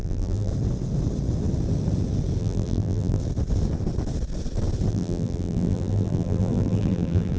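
Wind buffeting a microphone moving at speed down a wet road: a steady, loud low rumble with hiss over it.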